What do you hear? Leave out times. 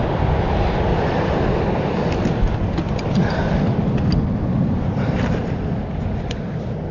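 Wind buffeting the microphone in a steady low rumble.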